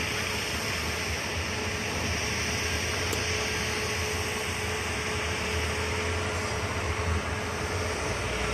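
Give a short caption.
Train running.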